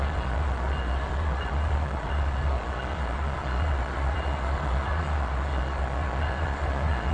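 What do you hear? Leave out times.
Diesel train locomotive running with a steady low rumble.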